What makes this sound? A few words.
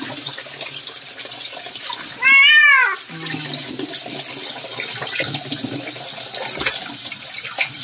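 cat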